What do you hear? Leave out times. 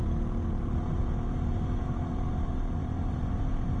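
A DB-36 dirt bike's engine running at cruising speed under a loud low rumble.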